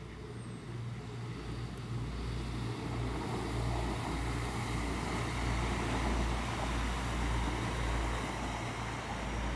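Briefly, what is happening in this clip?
A DB class 622 Alstom Coradia LINT diesel multiple unit passing by.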